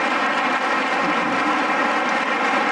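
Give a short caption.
A large indoor crowd applauding and cheering in a long, steady ovation after a political announcement.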